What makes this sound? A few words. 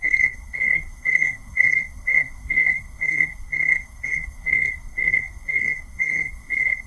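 cricket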